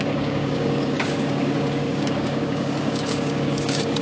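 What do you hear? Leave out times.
Volvo EC20 mini excavator's diesel engine running steadily, heard from the operator's seat.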